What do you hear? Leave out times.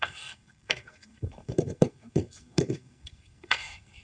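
Rubber mallet tapping a marble slab down into its mortar bed while it is set and levelled.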